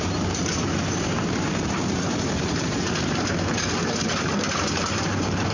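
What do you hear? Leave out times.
Komatsu PC200 hydraulic excavator's six-cylinder diesel running under load as it swings a bucket over a dump truck, mixed with the diesel of the dump truck close by: a steady, low engine drone.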